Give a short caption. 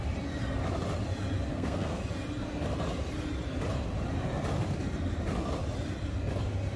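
A fast Union Pacific intermodal freight train rolling past: a steady, loud rumble of steel wheels on the rails, with scattered clacks.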